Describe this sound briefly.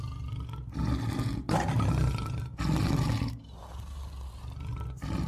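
A big cat roaring several times in a row, each roar a loud, deep drawn-out burst.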